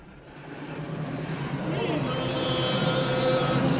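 A steady rushing noise that fades in and grows louder over the first two seconds, with several held tones joining it about two seconds in. It is the soundtrack under an old black-and-white film's opening credits.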